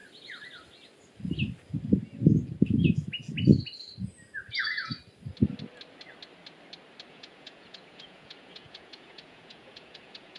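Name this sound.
footsteps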